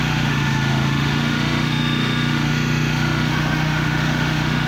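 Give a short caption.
Suzuki Ozark ATV's single-cylinder engine, stuck in a deep mud hole in two-wheel drive.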